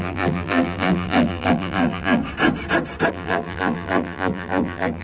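A hand saw cutting through a thick rough-sawn wooden cladding board in steady, even strokes, about three a second, with the teeth rasping on each pass.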